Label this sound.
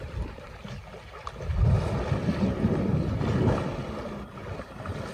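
water splashing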